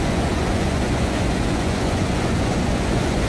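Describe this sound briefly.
Floodwater pouring through a dam's open gates and churning down the river in a steady, deep roar with no let-up: a flood release to lower the reservoir after heavy monsoon rain.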